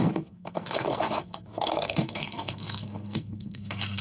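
A plastic pre-workout powder tub being opened by hand: a sharp click of the lid near the start, then stretches of crinkling and tearing with scattered clicks as the seal is peeled off.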